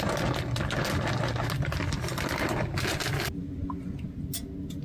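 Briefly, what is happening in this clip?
Plastic zip-top bag crinkling and rustling as cooked rice is shaken out of it onto plastic plates.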